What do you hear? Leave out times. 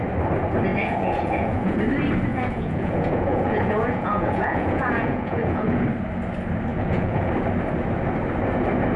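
Running noise of a JR East E231-500 series commuter train at speed, heard from inside the carriage: a steady rumble of wheels on rail with some clicking over rail joints.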